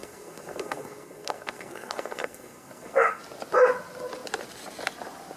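Two short, loud animal calls about three seconds in, the second the louder, amid scattered sharp clicks and light rustling.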